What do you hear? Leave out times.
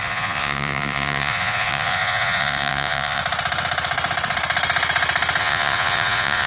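Walk-behind power tiller's small engine running steadily under load as it pulls a blade-harrow cultivator between crop rows.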